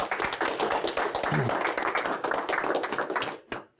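Audience applauding, the clapping thinning out and stopping near the end.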